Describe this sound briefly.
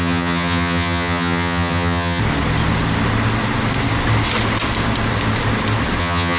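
Small metal clicks and snaps of a hand wire stripper/crimper and electrical wire being worked by hand, over a steady low hum.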